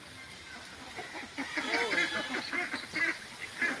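A flock of domestic ducks quacking: many short calls overlap, starting about one and a half seconds in and continuing in a busy, uneven run.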